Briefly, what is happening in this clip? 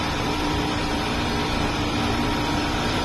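A steady machine hum with a few constant tones over a low noise, holding level without change.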